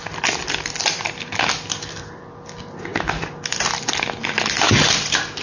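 A small cardboard lipstick box being opened and handled, with a run of crinkling and small clicks. The sound is busiest and loudest about three and a half to four and a half seconds in.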